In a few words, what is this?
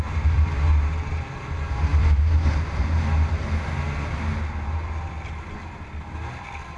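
snowmobile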